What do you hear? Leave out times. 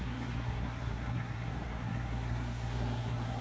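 Heavy diesel engine of a truck crane running steadily at constant speed: a low hum with a faint steady whine above it.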